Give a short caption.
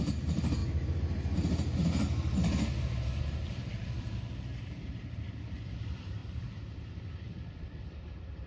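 Diesel-hauled passenger train passing close by: a steady low locomotive drone with the clack of coach wheels over the rails.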